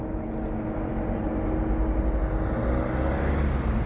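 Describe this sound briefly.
City street traffic.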